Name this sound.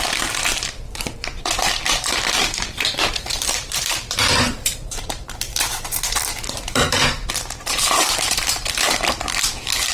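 plastic wrapper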